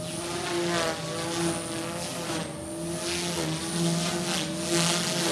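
OXY 2 Pro 215 electric RC helicopter in flight: its 215 mm main rotor and Lynx brushless motor make a steady buzzing hum with a thin high whine above it, at a governed head speed of about 4,000 rpm. The pitch wavers slightly and the sound swells in loudness in the second half as the helicopter manoeuvres.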